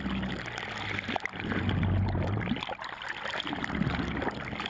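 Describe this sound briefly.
Sea water gurgling and splashing around a camera held just under the surface, with an uneven low rumble that swells and fades.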